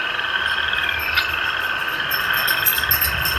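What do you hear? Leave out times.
Steady chorus of small calling animals.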